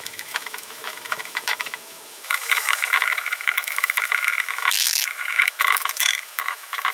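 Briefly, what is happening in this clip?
Screwdriver turning and tightening the screw terminals on a metal drum switch as wires are fastened in.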